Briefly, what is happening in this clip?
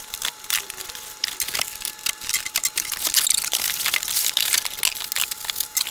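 Cardboard box and foam packing being opened and handled: irregular rustling, scraping and crinkling with many sharp clicks and knocks.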